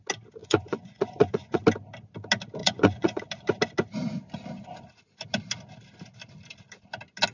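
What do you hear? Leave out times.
Irregular small clicks, ticks and rustles of alarm-panel cables and a screwdriver being handled at the panel's terminal block as wires are sorted and pulled free.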